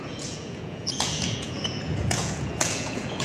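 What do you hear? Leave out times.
Badminton rally.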